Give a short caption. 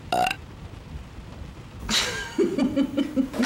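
Human laughter: two short breathy bursts.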